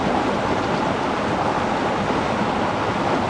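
Mountain stream rushing steadily over rocks into a rock pool, heard close up at the water's edge.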